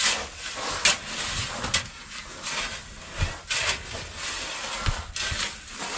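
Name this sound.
wood knocking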